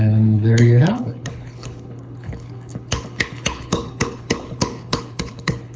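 Metal spoon stirring yogurt and cucumber raita in a glass bowl, clinking against the glass about three times a second through the second half. Near the start a short hummed voice sound rises in pitch at its end.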